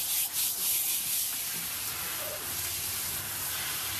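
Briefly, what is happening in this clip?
Water from a garden-hose spray nozzle hissing steadily as it sprays onto wet dogs and the floor of a dog-wash tub.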